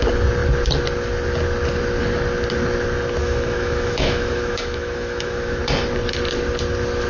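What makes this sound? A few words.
lock pick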